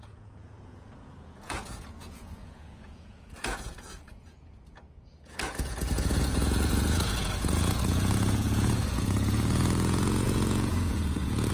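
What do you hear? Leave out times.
1941 BMW R12's flat-twin side-valve engine being kickstarted.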